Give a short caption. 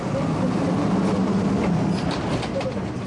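Recycling truck's diesel engine revving up while its automated arm lifts and empties a recycling cart, with clattering knocks from the dump.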